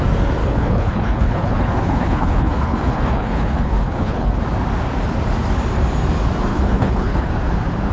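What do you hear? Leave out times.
Steady city road traffic: cars and buses running past on the street.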